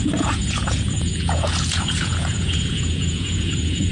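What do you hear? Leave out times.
Bare feet and hands splashing and squelching in shallow muddy water, with scattered small sloshes and sucks of mud over a steady high background buzz.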